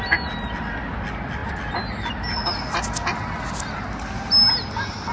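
Ducks calling in short scattered calls, with a few thin, high bird whistles over a steady low rumble.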